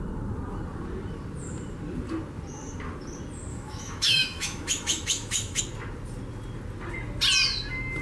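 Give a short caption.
Female white-bellied seedeater (chorão) calling in breeding condition.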